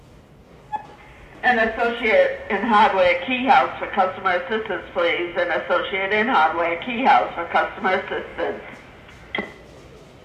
PA Advert and Announcement home depot
An advertisement being interrupted by announcements in Home Depot
female, field-recording, home-depot, male, public-address, voice